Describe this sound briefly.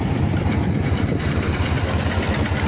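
A fishing boat's engine running steadily with a fast, even low throb.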